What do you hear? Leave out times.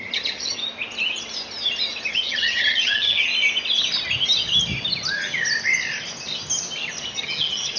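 Many songbirds singing at once, a dense chorus of overlapping chirps and trills, with a faint steady low hum underneath.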